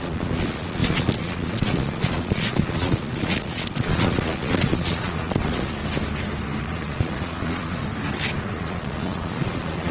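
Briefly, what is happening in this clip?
A concrete truck's diesel engine running steadily, heard under heavy rubbing, handling and wind noise on a covered microphone.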